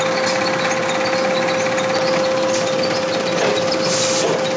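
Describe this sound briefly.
Sheet-feeding machine with a roller conveyor running, a steady hum at one constant pitch with light scattered clicks.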